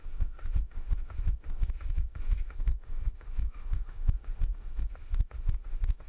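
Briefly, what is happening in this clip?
Running footsteps jolting a body-worn action camera: a quick, even rhythm of low thumps that goes on without a break.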